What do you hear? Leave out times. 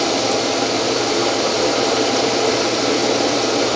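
Water rushing steadily through a Kenmore HE5T front-load washer's dual-solenoid inlet valve and fill tube into the dispenser on a warm fill. It starts abruptly just after a click as the valve opens.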